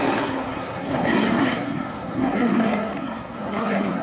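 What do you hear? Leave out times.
Piston engine and propeller of a small aerobatic monoplane flying a smoke-trailing display.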